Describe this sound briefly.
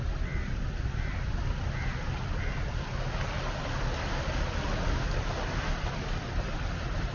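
Small sea waves washing and breaking over the rocks of a rocky seawall revetment, with a steady low rumble of wind on the microphone.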